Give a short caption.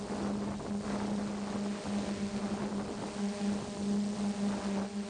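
Electric motors and propellers of an FPV aircraft in flight, heard through its onboard GoPro: a steady, even-pitched drone, with wind noise buffeting the microphone.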